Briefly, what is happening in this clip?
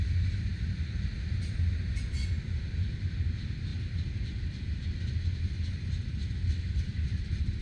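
Tank cars of a freight train rolling past.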